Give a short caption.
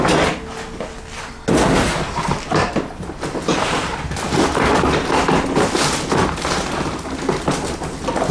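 Handling noise from a bundle of red water hoses with plastic fittings being put down and a plastic tub being moved: rustling and knocking.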